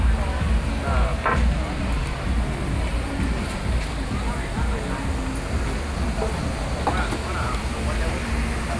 Sanmin Senior High School, District, New Taipei City - Regional carnival
Fair, Selling a variety of food and games area, Binaural recordings, Sony PCM D50 + Soundman OKM II